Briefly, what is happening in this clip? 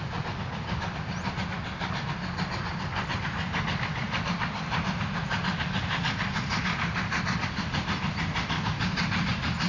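Ex-Victorian Railways 2-8-0 steam locomotive J549 working hard up a steep 1 in 40 grade.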